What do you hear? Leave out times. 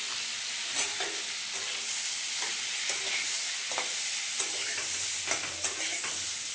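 Peeled hard-boiled eggs frying in hot oil in an iron kadai, a steady sizzle throughout. Several sharp knocks against the pan break in.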